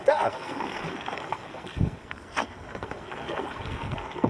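Kayak paddle strokes in calm water: irregular splashes and drips with the odd knock on the hull. Near the start the loudest splash comes with a short pitched sound.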